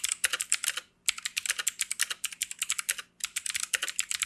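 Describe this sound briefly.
Two-handed typing on a Langtu G1000 61-key mechanical keyboard.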